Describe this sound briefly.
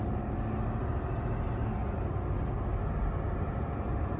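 Steady engine and road noise heard from inside a truck's cabin while driving on a highway, mostly a low rumble with a few faint ticks.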